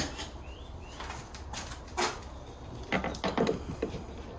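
Light clicks and taps of a small hand tool working at the plastic cap over a car's windscreen wiper-arm nut, with a short run of louder scrapes and knocks about three seconds in.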